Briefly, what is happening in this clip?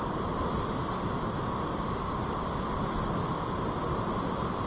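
River rapids running high and fast, a steady, unbroken rush of water.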